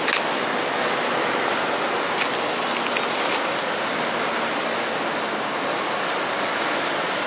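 Steady outdoor background noise, with one sharp click just under half a second in and a few faint ticks afterwards.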